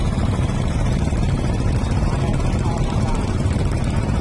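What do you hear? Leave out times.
Steady drone of a small fishing boat's motor running at an even pace, under a constant hiss of wind and water.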